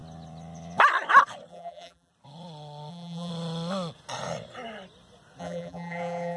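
A dog growling low and steady, with a loud bark about half a second in. It growls again, its pitch rising at the end, and gives a few short barks. Near the end a higher, wavering snarl grows louder.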